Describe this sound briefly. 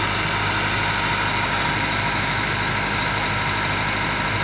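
Kobelco SK220XD LC crawler excavator's diesel engine running steadily as the machine swings and works its way down off the back of a lowbed trailer.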